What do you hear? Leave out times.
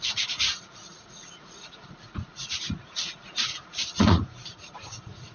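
Scrubbing sponge rubbing back and forth on the greasy underside of a kitchen range hood coated with cleaner: repeated scratchy strokes.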